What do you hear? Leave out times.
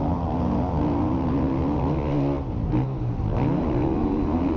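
Motocross bike engine revving hard, its pitch climbing and dropping again and again as the rider opens and closes the throttle and shifts gears.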